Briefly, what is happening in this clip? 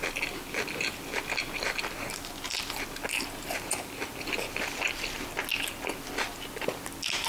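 Close-miked eating: bites into a cheeseburger and wet chewing with lip smacks, heard as many short irregular clicks and smacks.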